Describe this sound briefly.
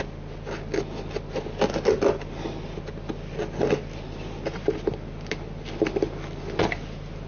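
Hands handling and flexing a Nike Air Max 90 sneaker: scattered short rubs and clicks on the shoe.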